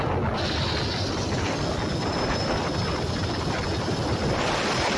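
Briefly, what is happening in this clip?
Firefighting helicopter in flight, recorded from on board: a steady loud rush of rotor and engine noise mixed with wind over the microphone.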